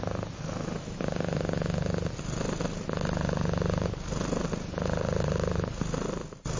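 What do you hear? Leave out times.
Domestic cat purring steadily and quietly.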